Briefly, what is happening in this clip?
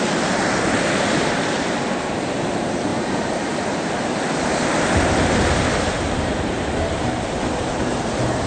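Baltic Sea surf breaking on a sandy beach.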